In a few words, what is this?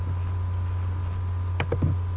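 electrical hum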